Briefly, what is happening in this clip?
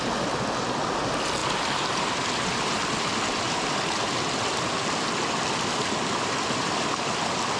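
Stream water running steadily over a riffle, a continuous rushing.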